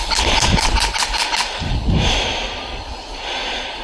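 Airsoft gun firing a quick string of about eight shots, roughly five a second, in the first second and a half.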